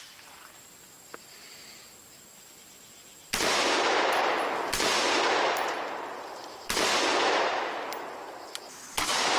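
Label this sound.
rifle gunshots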